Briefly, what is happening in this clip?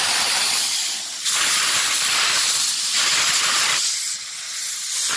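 Steam hissing from the cylinder drain cocks of a Polish-built narrow-gauge Kp4 steam locomotive as it runs slowly.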